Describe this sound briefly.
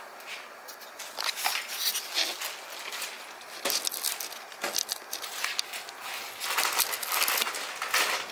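Crinkling and rustling as loose plastic wiring connectors and their packaging are handled on a plastic-tarp-covered table, with scattered clicks and clatters.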